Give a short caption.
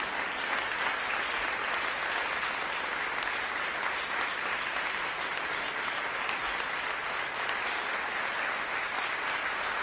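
Audience applauding, a steady dense mass of clapping that keeps an even level throughout.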